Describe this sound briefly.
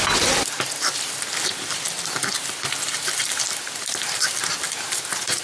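A wooden spoon stirring a thick, wet mix of butter-roasted flour and sugar syrup in a hot stainless steel pan: faint, with many small irregular clicks and scrapes of the spoon against the pan and a low sizzle from the hot mixture.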